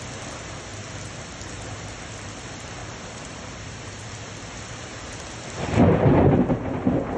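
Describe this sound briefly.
Steady heavy rain falling.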